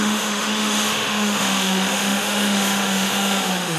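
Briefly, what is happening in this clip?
Pro Stock John Deere 8410 pulling tractor's turbocharged diesel engine under full load pulling the sled.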